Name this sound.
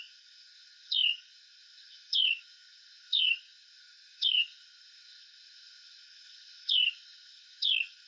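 bird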